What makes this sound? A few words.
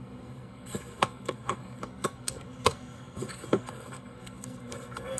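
MP3 player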